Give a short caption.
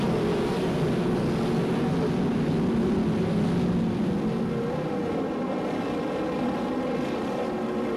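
Several sprintcars' V8 engines running at racing speed on a dirt oval, their pitch rising and falling as the cars power through the turns and pass by.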